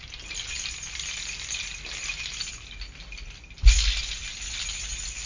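Hand-held bundle rattle of dried natural pieces shaken in a continuous clattering rustle, with a sharper, louder shake about three and a half seconds in and rattling that carries on after it.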